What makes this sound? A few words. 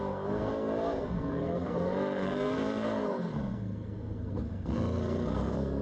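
race car engine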